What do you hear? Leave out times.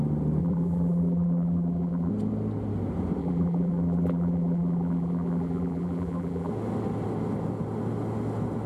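2001 Mazda MX-5's 1.8-litre four-cylinder with a Jetex Fortex sport exhaust, heard from inside the car on the move over steady road noise.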